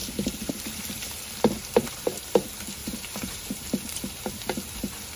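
Snake meat stir-frying with fresh turmeric in a pan: irregular crackles and pops over a faint sizzle, with a few louder pops.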